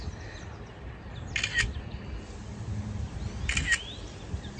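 Camera shutter going off twice, about two seconds apart, each a quick double click as a photo is snapped.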